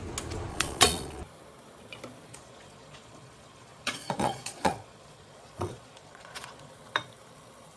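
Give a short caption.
Long metal kitchen tongs clinking, tapping and scraping against a frying pan as cooked lobster halves are turned and lifted out of tomato sauce.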